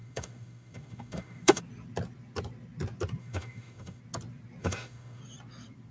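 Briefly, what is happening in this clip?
Keyboard typing.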